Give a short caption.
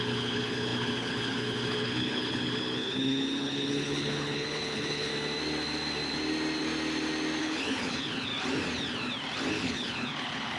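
Kawasaki ZX-10R inline-four engine idling steadily on its stand after an engine rebuild.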